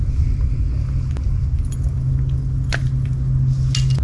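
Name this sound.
fishing tackle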